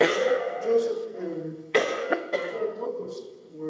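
A man coughing and clearing his throat: two sudden coughing bouts, the first just after the start and the second about two seconds in, each trailing off into throat clearing.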